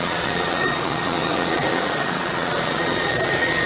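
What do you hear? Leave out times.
Eureka Bravo 9206 upright vacuum running while pushed over carpet: a steady motor and airflow rush with a high whine. The motor is on its first run after a partial rebuild, with one of its two bearings replaced.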